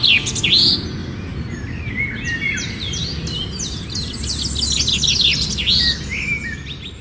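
Several birds chirping and singing in quick runs of short calls and sweeping notes, over a faint low background hum; the calls fade out near the end.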